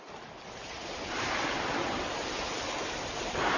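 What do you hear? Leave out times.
Sea waves surging and washing.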